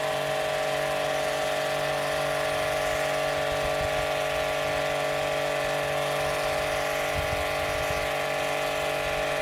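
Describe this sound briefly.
StarQ W3 1800-watt portable high-pressure washer running steadily with a constant motor whine, its water jet spraying a wall.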